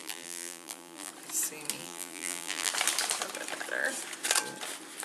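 Mountain House freeze-dried meal pouch being handled, crinkling with a scatter of small sharp clicks.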